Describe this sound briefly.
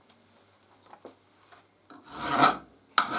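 Hand file (a multifile) filing the flat face of an aluminium block in even back-and-forth strokes.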